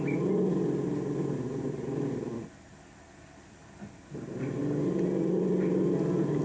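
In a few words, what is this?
dog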